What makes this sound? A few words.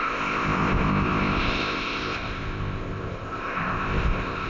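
surf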